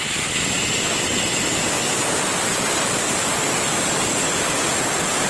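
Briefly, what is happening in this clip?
Gas burner flame on a glass-blowing lathe, burning with a loud, steady hiss while it heats a glass tube.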